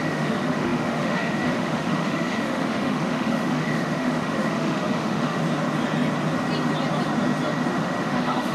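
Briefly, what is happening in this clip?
Cabin noise of a Montreal Metro Azur rubber-tyred train running through a tunnel.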